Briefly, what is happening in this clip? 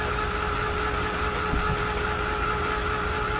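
A small motor's steady whirring hum with a faint, even whine, holding at one level throughout.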